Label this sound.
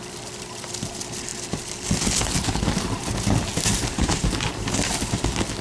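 kitten paws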